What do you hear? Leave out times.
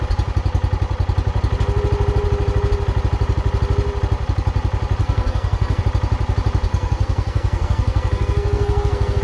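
Viel portable bandsaw mill's gasoline engine running steadily at low speed.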